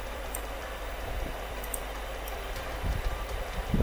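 Steady background noise with a low hum, with a few faint short clicks.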